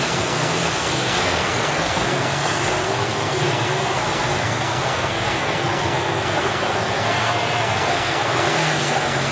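Several semi late model race cars' V8 engines running at speed on a dirt oval, a loud steady blend of engine noise whose pitches waver up and down as the cars go around.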